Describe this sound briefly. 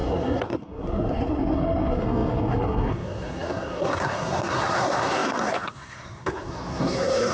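Skateboard wheels rolling on smooth concrete with a steady grinding rumble, broken several times by sharp wooden clacks of the tail popping and the board landing from ollies.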